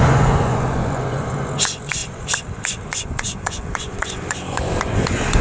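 Domestic pigeons' wings clapping as the birds fly low overhead: a quick series of about fifteen sharp claps, roughly four a second, starting about one and a half seconds in and stopping just before the end. A steady low hum fades away early on.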